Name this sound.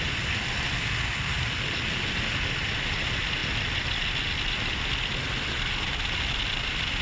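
wind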